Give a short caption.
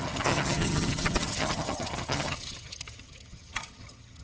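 A downhill mountain bike rushing past on the dirt track.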